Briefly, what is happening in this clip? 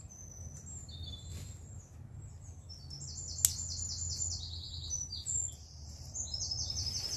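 Songbirds singing, with repeated high, rapid trilled phrases, over a low steady rumble. A few sharp clicks stand out.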